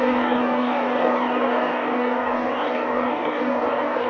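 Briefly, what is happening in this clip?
Class 91 electric locomotive standing at the platform.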